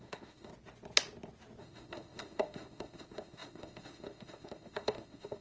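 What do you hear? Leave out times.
Scattered light clicks, taps and rubbing from hands working a carbon-fibre tailpipe into the foam fuselage of a model jet.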